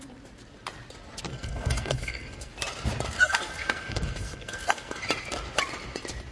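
Badminton doubles rally: rackets strike the shuttlecock in a quick run of sharp hits about every half second, starting about half a second in, along with the thuds of the players' footwork on the court floor.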